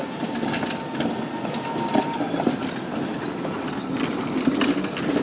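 Tatra T3 tram rolling over a track junction: steel wheels rumbling and knocking irregularly over the rail crossings and switches, with a thin steady whine that stops about two and a half seconds in.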